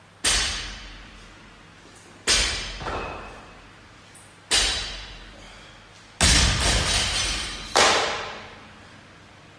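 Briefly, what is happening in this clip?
Loaded barbell set down on the floor again and again during a set of deadlifts.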